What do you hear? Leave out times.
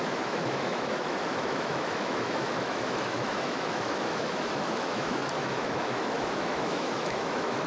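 Mountain stream rushing, a loud, steady, even sound of flowing water.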